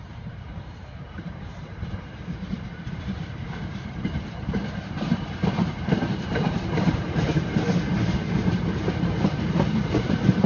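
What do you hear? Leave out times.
MBTA commuter rail train of coaches and a diesel locomotive running past: steady rumble with wheels clicking over the rails.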